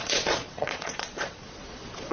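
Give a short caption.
Thick clay slime squished and pressed by fingers.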